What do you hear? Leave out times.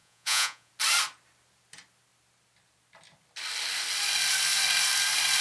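Cordless electric screwdriver driving small screws into a wooden antenna boom.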